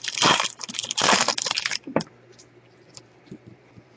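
Wrapper of a 2020 Bowman baseball card pack being torn open and crinkled, loudest twice in the first two seconds. A sharp click follows, then faint clicks as the cards are handled.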